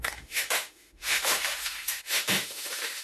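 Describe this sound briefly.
A Nature Valley crunchy granola bar crunching and breaking apart as it is bitten, a quick series of loud, crackly crunches that stops suddenly.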